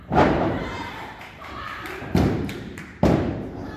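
Heavy impacts on a pro wrestling ring's mat as wrestlers go down: three thuds, the first and loudest about a third of a second in, two more near the end, each ringing briefly in the hall.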